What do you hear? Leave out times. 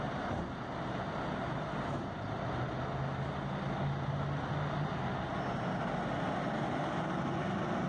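Fire engine's diesel engine running as the truck moves slowly on cobbles.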